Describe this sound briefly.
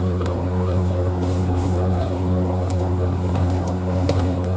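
A steady low hum from an unseen machine.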